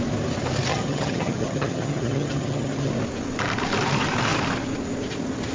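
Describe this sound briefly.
Kitchen noise while deep-fried chicken is handled: a steady sizzle and hum under crunching and crackling of the crisp fried pieces.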